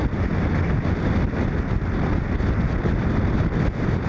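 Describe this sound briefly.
Steady wind rush buffeting a camera microphone mounted on the side of a moving 1941 Chevy, mixed with its road and driving noise.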